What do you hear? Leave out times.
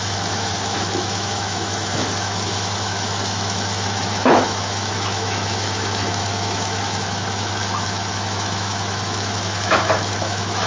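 Lamb-mince shami kebab patties sizzling steadily as they shallow-fry in a little vegetable oil in a frying pan, over a constant low hum.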